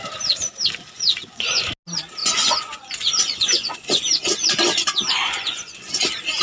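Chicks peeping: a steady stream of short, high, falling chirps, several a second, with scattered light clicks from a spatula in the iron wok.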